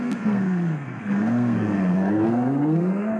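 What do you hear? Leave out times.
Audi R8 sports car engine revving hard as it accelerates away.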